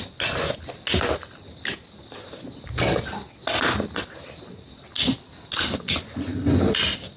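Close-up eating sounds: chewing and sucking on a chicken bone, with fingers picking rice and scraps from a plate, in short irregular bursts. A faint steady high-pitched whine runs underneath.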